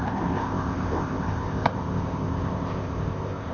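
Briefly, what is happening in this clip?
Steady low rumble of a motor vehicle engine running.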